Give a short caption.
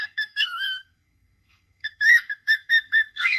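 Cockatiel singing: a string of short, chirpy warbling whistled phrases with brief pauses between them.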